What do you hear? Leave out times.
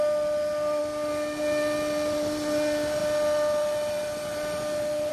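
CNC router spindle whining steadily as its bit carves a relief pattern into a wooden panel, with the noise of the cutter chipping through the wood underneath.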